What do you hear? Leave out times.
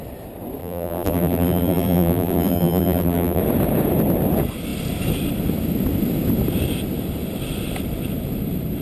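Airflow rushing over the camera microphone of a paraglider in flight.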